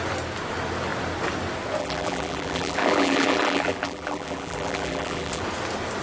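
Oil sizzling steadily under potato-and-pea patties shallow-frying in a nonstick pan. About halfway through, the plastic spatula scrapes loudly against the pan for under a second as the patties are turned.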